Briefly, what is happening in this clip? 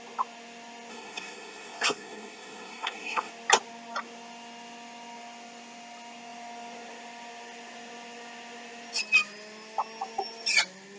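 Electric juicer motor running with a steady hum. Its pitch dips briefly and recovers several times, amid sharp knocks and clacks.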